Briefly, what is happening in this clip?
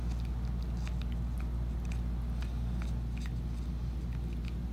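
A cat gnawing on a wooden drumstick: scattered, irregular small clicks of teeth on wood.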